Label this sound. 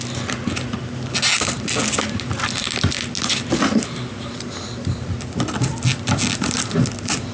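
packaging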